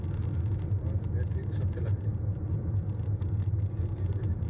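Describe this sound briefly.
Steady low rumble of a car driving at speed, heard from inside the cabin: road and engine noise with no distinct events.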